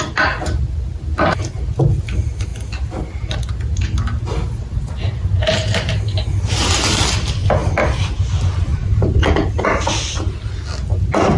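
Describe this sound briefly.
Scattered clicks, taps and scrapes of a hand tool working at the drain screws of an outboard motor's metal gearcase to let the lower-unit gear oil out.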